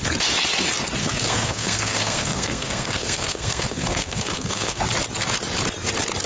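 Footsteps on pavement with a chest-worn police body camera knocking and rubbing against the uniform as the wearer walks: a run of irregular knocks over a constant hiss.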